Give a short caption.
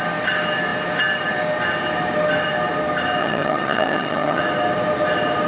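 NJ Transit electric commuter train passing close alongside a station platform.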